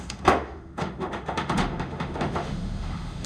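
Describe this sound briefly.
Elevator car doors of an Otis HydroFit hydraulic elevator sliding shut.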